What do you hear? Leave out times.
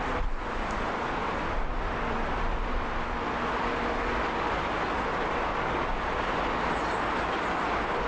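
Steady highway traffic noise with a wheeled excavator's diesel engine running as it loads soil into a tipper truck.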